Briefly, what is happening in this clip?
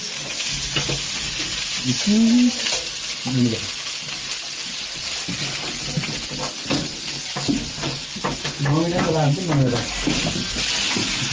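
Meat sizzling on a hot barbecue plate.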